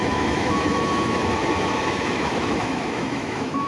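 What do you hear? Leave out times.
KRL Commuterline electric train pulling out of the station and running past, wheels and motors rumbling, with a slowly rising motor whine and high steady tones that step between a few pitches.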